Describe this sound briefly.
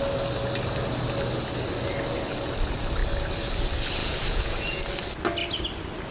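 Chicken and tomatoes sizzling and bubbling in hot oil in a cast iron wok.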